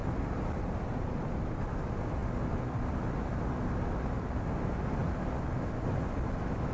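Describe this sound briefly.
Motorcycle engine running at speed under a steady rush of wind noise.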